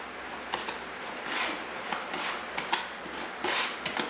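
A putty knife scraping and spreading liquid waterproofing membrane over fiberglass tape at the edges of a shower niche: a series of short scraping swipes with small clicks and taps between them.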